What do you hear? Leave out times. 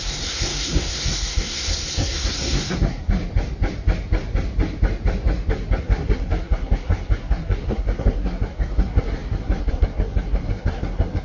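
Narrow-gauge steam locomotive pulling away.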